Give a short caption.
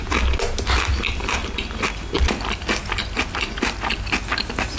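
A person eating close to the microphone: steady chewing and biting with many sharp, wet mouth clicks and crunches.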